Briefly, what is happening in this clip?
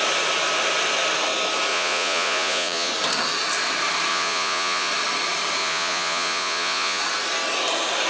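Low steady hum with a few light clicks as wires are handled.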